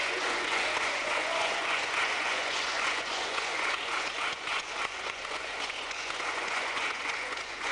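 Audience applauding: dense, steady clapping from the spectators that dies away near the end.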